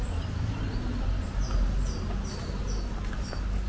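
A run of about five short, high chirps, roughly two or three a second, starting a little under one and a half seconds in, from a small garden bird or insect. Under them runs a steady low rumble on the moving camera's microphone.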